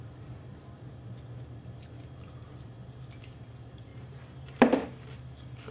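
Biting and chewing an ice cream cone topped with salted popcorn: faint small crunches, then one loud crunch about four and a half seconds in. A low steady hum runs underneath.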